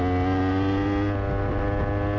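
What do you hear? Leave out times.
Yamaha YZF-R1 endurance race bike's crossplane inline-four at full throttle, heard from on board. The engine note rises through a series of quick upshifts, each a sudden drop in pitch.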